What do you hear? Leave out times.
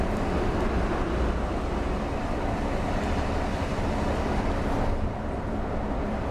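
Bus engine and road noise heard from inside the cabin of a moving bus, a steady low rumble under way.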